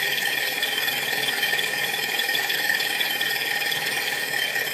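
Miniature flame-heated Stirling engine running at speed: a fast, steady mechanical clatter from its piston, crank and spoked flywheel, with a steady high whine over it.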